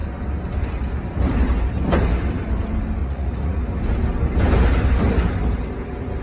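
Cabin noise inside a moving Yutong ZK6128BEVG battery-electric bus: a steady low road and running rumble, with a sharp knock about one and a half seconds in and a louder noisy swell around four and a half seconds in.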